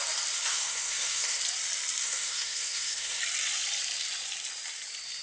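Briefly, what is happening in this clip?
Tomatoes and eggs frying in a pan over a wood fire.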